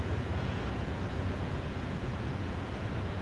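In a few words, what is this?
background noise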